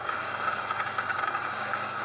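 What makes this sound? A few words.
car engine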